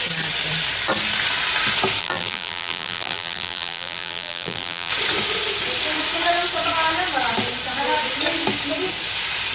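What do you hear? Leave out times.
Raw chicken pieces sizzling in hot oil with sautéed garlic and onion in a frying pan, stirred with a ladle that knocks and scrapes against the pan now and then.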